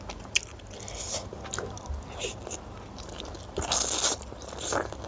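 Close-miked eating by hand: scattered small clicks of fingers in yellow rice and chicken curry, then chewing and biting, loudest about four seconds in as a handful goes into the mouth.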